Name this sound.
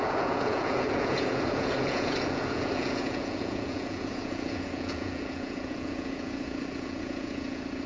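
freight train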